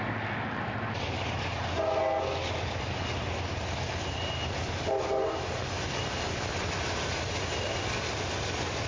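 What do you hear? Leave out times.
Amtrak passenger train with GE Genesis diesel locomotives passing on a curve.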